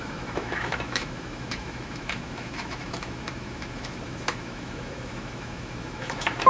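Sparse, irregular clicks of computer keys being tapped, with a few louder knocks near the end.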